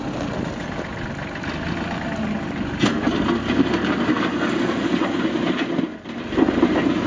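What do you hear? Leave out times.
Kubota L3130 tractor's diesel engine running steadily.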